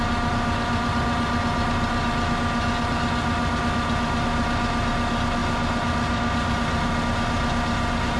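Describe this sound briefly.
Diesel engine of heavy farm machinery running at a steady, constant speed, a continuous hum with a steady whine over it.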